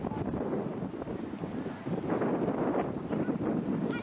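Wind buffeting the camcorder's microphone: a rough, rumbling noise that grows louder about halfway through.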